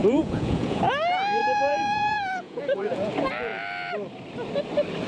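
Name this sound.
toboggan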